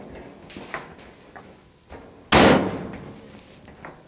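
Sheet-metal dryer top being pressed down and snapped onto its front locking tabs: a knock at the start, a few light clicks, then a loud bang about two and a half seconds in that rings briefly as the top seats.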